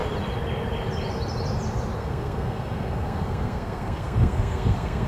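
Outdoor ambience: a steady low rumble with a few short bird chirps about one and a half seconds in, and a couple of brief low thumps near the end.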